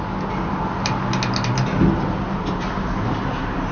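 Hydraulic elevator's pump motor running with a steady low hum as the car is sent up. A quick run of light clicks and rattles comes between one and two seconds in.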